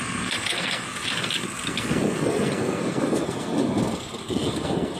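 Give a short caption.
JCB 3DX backhoe loader's four-cylinder diesel engine running steadily while the backhoe digs.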